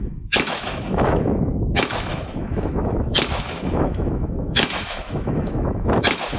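Shadow Systems DR920 9mm pistol firing slow, aimed shots: about seven sharp reports, roughly one every second and a half, each with a short ringing tail. Strong wind buffets the microphone throughout.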